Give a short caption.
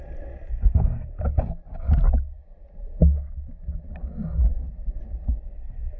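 Underwater camera recording: water sloshing and buffeting against the camera housing as the swimmer moves, with irregular low thumps and bubbling throughout.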